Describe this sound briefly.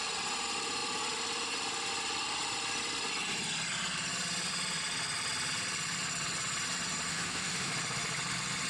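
Cordless drill running at low speed, its tungsten-carbide grit hole saw grinding down into ceramic tile.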